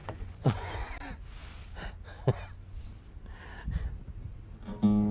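A few short, breathy vocal sounds from a person, then an acoustic guitar chord is strummed about five seconds in and rings on. The strum is the loudest sound.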